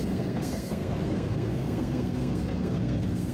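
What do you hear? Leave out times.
Freight train cars rolling steadily past on jointed track: a continuous rumble of steel wheels on rail, with clickety-clack over the joints and a few brief, thin wheel squeals.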